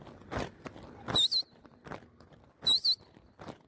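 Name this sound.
whistle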